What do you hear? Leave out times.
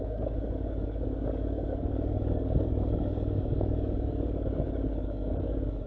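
Honda NC700's 670 cc parallel-twin engine running under steady throttle at low speed on a dirt track, with rattling and road noise from the rough surface.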